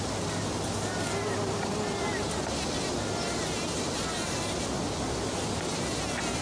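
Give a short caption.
Bumblebee buzzing steadily as it forages down among the stamens inside a rose flower.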